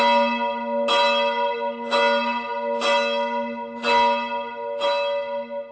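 A single church bell tolling, struck about once a second on the same note, each strike ringing on into the next, slowly getting quieter.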